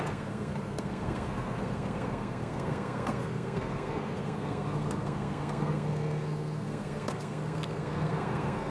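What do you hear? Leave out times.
Land Rover engines running steadily at low revs, a low hum.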